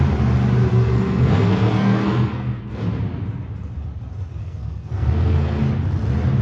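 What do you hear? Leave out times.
Monster truck engines revving and running loud, with the pitch rising and falling.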